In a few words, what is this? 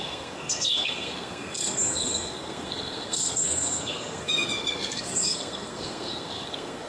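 bird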